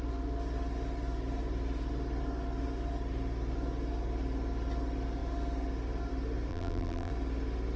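Yanmar YT235 compact tractor's diesel engine running steadily at a constant speed.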